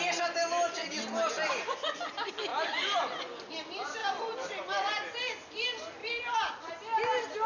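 Several people talking and calling out at once: overlapping voices of spectators and players, with no single clear speaker.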